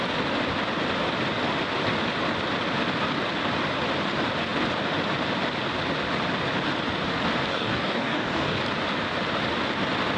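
Whitewater river rapids rushing steadily, a constant loud roar of churning water close by.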